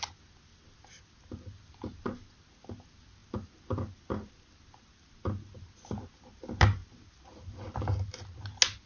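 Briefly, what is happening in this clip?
Handling noise from fingers wrapping insulating tape around soldered wire joints on a charger cable: irregular rubs, clicks and soft knocks.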